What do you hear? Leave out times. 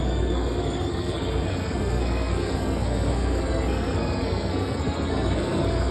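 Hydraulic compression-molding press running with a steady low hum and broad machine noise while it holds the mold closed.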